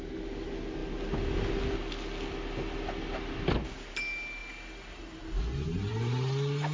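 A car engine running steadily, then revving up with a rising pitch near the end before cutting off suddenly. About halfway through there is a sharp click and then a bright bell-like chime.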